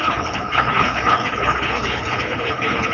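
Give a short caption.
Inside a moving intercity bus: steady engine and road noise, with a constant high whine and frequent small rattles of the cabin fittings.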